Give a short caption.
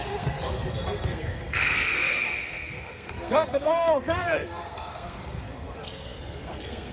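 A basketball bouncing on a hardwood gym floor during play.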